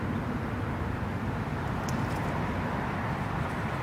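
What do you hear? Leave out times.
Steady low outdoor background rumble with a faint hum, unchanging throughout.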